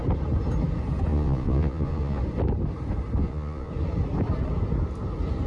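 Moving passenger train: a steady rumble with wind rushing over the microphone, broken by a few irregular sharp knocks from the wheels and coach.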